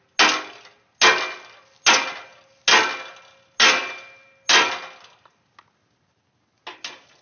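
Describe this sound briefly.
Short sledgehammer striking a rusty steel hay ring panel, each blow giving a ringing metallic clang.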